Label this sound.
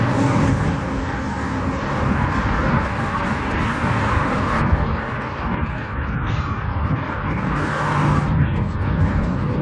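vehicle engine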